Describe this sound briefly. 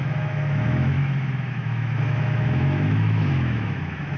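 John Deere tractor diesel engine running hard and revving up and down several times under heavy load, as a tractor stuck in mud works to pull free.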